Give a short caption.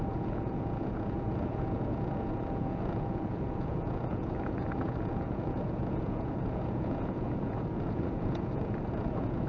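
Car cruising at highway speed, heard from inside the cabin: a steady, unchanging rush of road, tyre and wind noise with the engine underneath.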